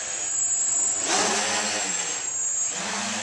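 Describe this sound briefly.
Home-built quadcopter's KDA 20-22L brushless motors spinning 10x6 propellers.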